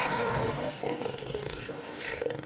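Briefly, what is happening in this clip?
Jaguar roaring.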